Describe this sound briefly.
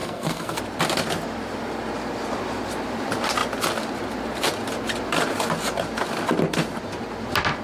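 Egg salad being worked by hand in a stainless steel bowl over a steady hum.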